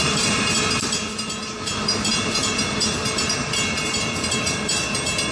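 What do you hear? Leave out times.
Amtrak Superliner passenger cars rolling past with the clickety-clack of wheels, fading away as the train leaves.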